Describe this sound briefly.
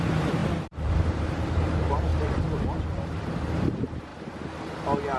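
Small boat's motor running steadily under way, a low even hum, with wind buffeting the microphone.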